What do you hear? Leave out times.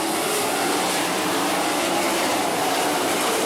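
A pack of non-winged sprint cars racing on a dirt oval, several engines running at once, their pitch rising and falling as the cars go through the turns and down the straights.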